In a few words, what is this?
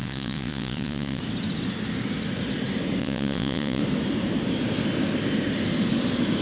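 jet airliner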